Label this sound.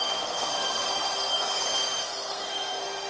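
router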